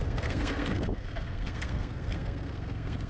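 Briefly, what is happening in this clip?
Riding noise from a mountain bike on a dirt trail: wind blowing on the microphone, with tyres and bike rattling over the ground in short clatters.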